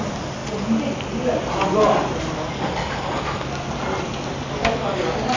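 A person chewing a mouthful of food close to a clip-on microphone: soft, wet mouth sounds with a few small clicks, over a faint steady hum.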